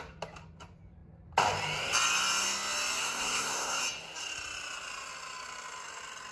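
Electric mitre saw starting up and cutting wood for about two and a half seconds, then the motor winding down with a slowly falling whine; a few light clicks come just before it starts. The blade is blunt and buckled.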